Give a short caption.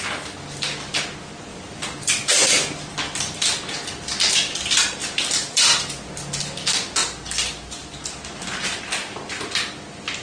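Masking tape being pulled off its roll and torn in short, irregular rips.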